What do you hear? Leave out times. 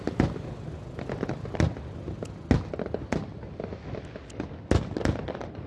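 Fireworks display: aerial shells bursting in quick, irregular succession, with sharp bangs of varying strength.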